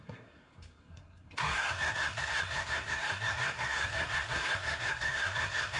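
Starter motor cranking a Honda H22A DOHC VTEC four-cylinder, kicking in suddenly about one and a half seconds in with an even, rhythmic chugging and a wavering whine. The engine does not catch: it has spark but the injectors aren't firing, so it gets no fuel.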